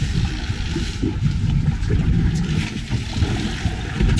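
Wind on the microphone and water noise on an open fishing boat: a steady low rumble with a few faint clicks.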